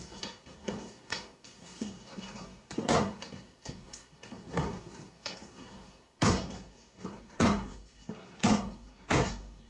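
Plastic storage cabinet being handled: its hinged plastic doors swung open and shut and the top pressed down, giving a string of plastic knocks and clacks. The four loudest come between about six and nine seconds in.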